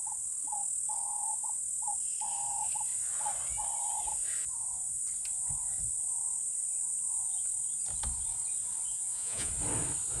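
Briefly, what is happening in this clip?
Steady high-pitched shrilling of insects in the bushveld.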